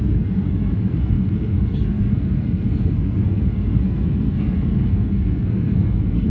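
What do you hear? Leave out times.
Steady cabin noise inside a Boeing 737-800 in flight: the low rumble of its CFM56 jet engines and the rush of air past the fuselage, heard at a window seat over the wing.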